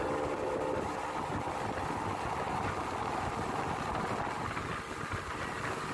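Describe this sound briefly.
Tow boat's engine running steadily under way, with water rushing and churning in its wake.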